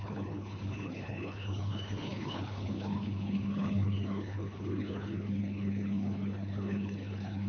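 Steady low hum of a sugar mill's cane-yard machinery and tractor engines running, with a faint high whine about half a second in.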